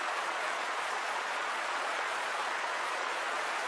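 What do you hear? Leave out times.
Shallow creek water flowing steadily over stones in the canyon floor, a constant watery hiss with no change throughout.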